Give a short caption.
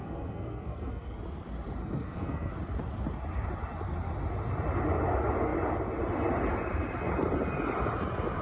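Jet airliner engines.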